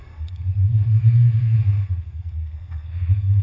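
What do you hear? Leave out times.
Wind buffeting the microphone of a pole-mounted camera as a snowboard slides down through fresh powder, with a faint hiss of the board on the snow.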